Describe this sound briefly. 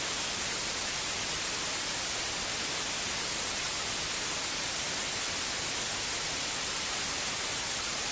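Steady white noise: an even, unbroken hiss, heaviest in the high end, holding one constant level.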